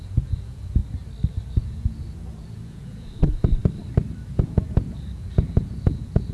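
Aerial firework shells bursting: a string of dull booms a few a second, thickening into a rapid volley about three seconds in.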